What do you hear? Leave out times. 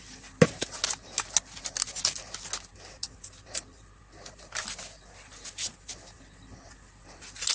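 Electric mixer beating thick chocolate cake batter in a bowl, running with a steady high whine.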